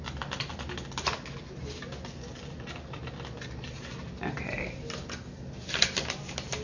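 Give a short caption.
Crinkling and light irregular clicking of a paper packet being shaken and tapped as hair-lightening powder is poured from it into a small plastic cup.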